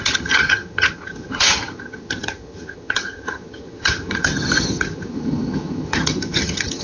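Sharp clicks and taps of a small clear plastic support piece being pressed and fiddled onto the metal pegs of a PVC figure display base, with fingers handling the base. A dozen or so irregular clicks, the loudest at the very start and just under one and a half seconds in.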